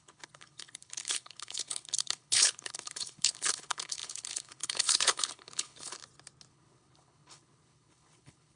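A baseball card pack's wrapper being torn open and crinkled by hand: a run of crackling and tearing for about six seconds, loudest near the middle, then stopping.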